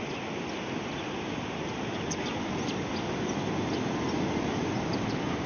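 Surf breaking along a sandy beach: a steady rushing wash of waves that swells slightly.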